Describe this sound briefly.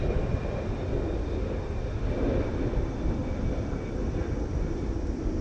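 Jet engines of a twin-engine Boeing airliner on landing approach: a steady low rumble with a faint high whine, under gusts of wind buffeting the microphone.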